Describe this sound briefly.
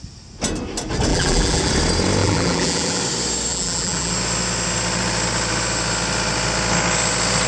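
Caterpillar 3054 naturally aspirated four-cylinder diesel engine on a LeRoi air compressor starting.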